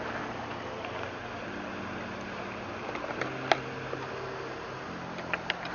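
A steady motor hum whose pitch shifts in steps, with a few sharp knocks of a knife chopping a bait fish on a board: one a little before four seconds in, then a quick cluster near the end.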